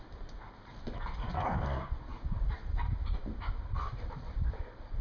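Two dogs play-wrestling on a tile floor: short play vocalizations, loudest about one and a half seconds in, with a few shorter ones around three to four seconds, over bumps and scrabbling of paws on the tiles.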